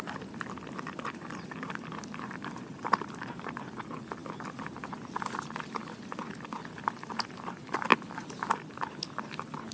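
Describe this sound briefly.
A Doberman gnawing and crunching a raw pig ear with her back teeth: a steady run of irregular crunches and clicks as her teeth work through the cartilage, close to the microphone.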